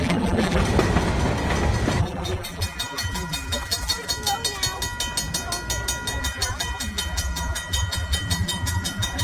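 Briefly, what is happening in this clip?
Passenger coaches and a caboose of an excursion train rolling past over a level crossing, a steady rumble of wheels on the rails.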